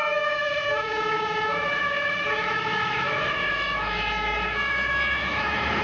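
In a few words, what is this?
fire engine siren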